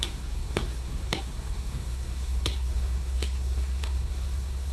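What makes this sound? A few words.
phone tapping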